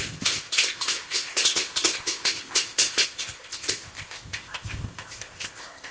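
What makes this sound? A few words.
metal plate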